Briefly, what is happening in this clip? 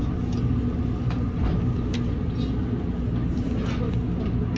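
Steady low mechanical rumble with a hum, over which metal tongs click a few times against the grill grate as grilled fish are lifted onto a plate.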